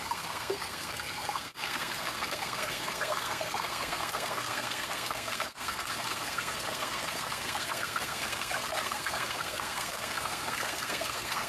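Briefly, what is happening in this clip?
Water trickling and splashing steadily into a garden pond, with a few very brief breaks.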